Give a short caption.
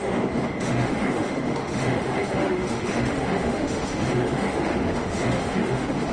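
Factory machinery running with a dense, continuous clatter of small knocks over a faint steady high whine.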